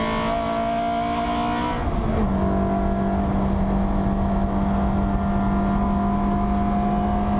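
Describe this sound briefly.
Citroen Saxo race car's engine running hard, heard inside the stripped cabin. The engine note climbs slowly and drops sharply a few times as the revs change.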